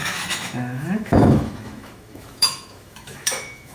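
Metal utensil scraping garlic paste out of a stone mortar into a ceramic bowl, then one loud knock about one and a half seconds in as the heavy stone mortar is put down on the wooden board. Two sharp clinks of the metal spoon against the ceramic bowl follow.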